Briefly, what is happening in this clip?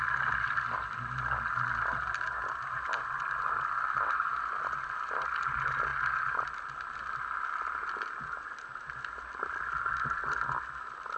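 Water rushing past an underwater camera as it rises toward the surface: a steady hiss with low rumbles of movement, fading gradually.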